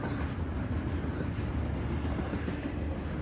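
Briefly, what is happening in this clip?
Double-stack intermodal freight cars of a BNSF train rolling past at speed: a steady low rumble of steel wheels on the rails.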